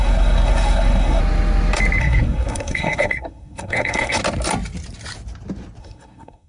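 Honda CR-V's 2.4-litre four-cylinder idling, then a click as it is switched off and the engine stops. A dashboard warning chime beeps three times, about once a second, and a sharp click comes near the end.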